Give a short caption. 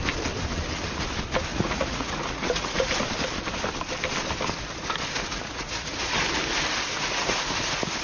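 Fat tires of a Nakto F6 e-bike rolling over dry fallen leaves and rocky trail ground: a steady crunching rustle with many small knocks and rattles.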